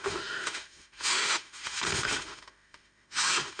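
Curved folding-knife blade slicing through paper in about four short, halting strokes with pauses between. The blade snags where its curved edge changes angle at the hump.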